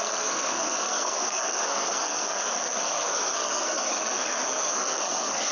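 River rapids rushing steadily, under a continuous high-pitched insect drone.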